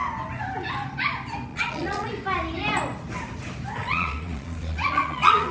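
Young children's voices imitating puppies, yapping and whimpering, with the loudest cry near the end.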